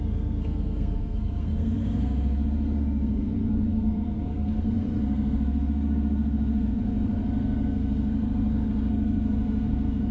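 Turbocharged Corvette V8 idling, heard from inside the cabin, with a steady, pulsing rhythm. The engine rises slightly about one and a half to three and a half seconds in, then settles back.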